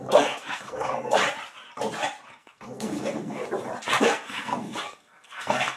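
Boxer dog barking over and over in excited play, about ten barks in a row with short, uneven gaps between them.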